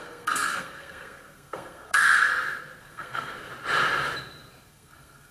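A person breathing hard: four short, noisy breaths spaced a second or two apart, with a quieter stretch after the last.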